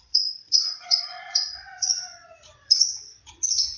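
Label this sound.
lovebird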